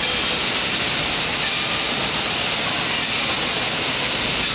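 Steady rushing and splashing of water running from the sprayers and spouts of a waterpark play tower, an even hiss with no surge.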